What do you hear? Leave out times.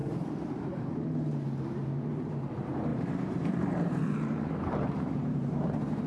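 Several Stadium Super Trucks' V8 race engines running at speed, revving up and down as they shift and pass. The sound dips briefly.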